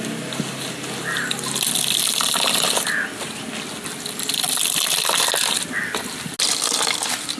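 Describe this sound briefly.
Hands squeezing freshly grated coconut to press out coconut milk.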